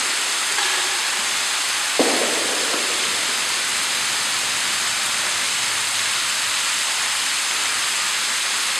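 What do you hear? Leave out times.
Steady hiss, even and unbroken.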